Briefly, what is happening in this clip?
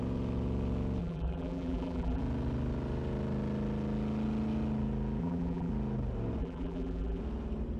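1986 Chevy Suburban's 454 big-block V8 through a 3-inch dual exhaust with Flo-Shine mufflers, heard from inside the cab while accelerating.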